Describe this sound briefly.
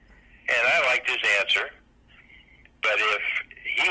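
Speech only: a man talking in phrases with short pauses between them.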